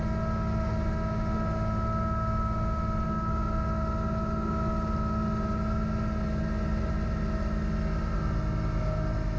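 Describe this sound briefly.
Kubota B2650 compact tractor's three-cylinder diesel engine running steadily while driving its front snowblower.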